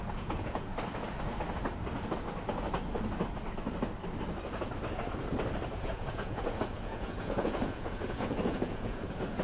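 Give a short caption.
Steady rumble and rattle of a restored late-1800s narrow-gauge passenger coach rolling along the track, its wheels clicking over the rails, heard from aboard the train.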